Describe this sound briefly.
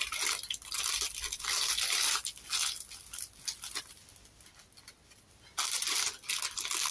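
Thin plastic packaging crinkling and tearing as it is handled and pulled open, in spurts.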